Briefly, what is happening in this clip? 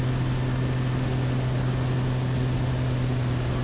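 Bass boat's outboard motor running steadily under way, with a steady rush of wind and water.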